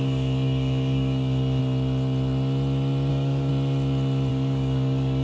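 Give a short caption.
Honda GX50 air-cooled four-stroke outboard motor running steadily under way.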